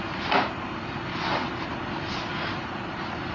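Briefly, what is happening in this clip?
Wooden bo staff being swung and snapped to a stop during a kata.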